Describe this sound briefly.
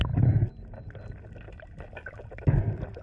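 Water rushing and gurgling around an underwater camera as a freediver swims, with several louder surges of moving water and scattered small clicks.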